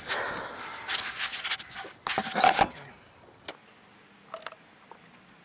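Rubbing and scraping handling noise as the camera is moved and set down, loudest about halfway through, then a few light clicks.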